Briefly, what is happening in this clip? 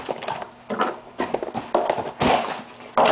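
Packaging being handled: irregular rustling of paper and a cardboard box.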